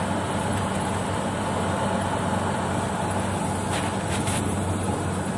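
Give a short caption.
Steady engine drone and road noise heard from inside the cab of a loaded truck driving at speed on a snowy road.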